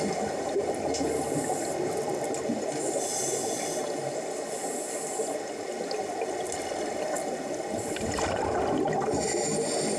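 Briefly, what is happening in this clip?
Scuba regulator breathing heard underwater.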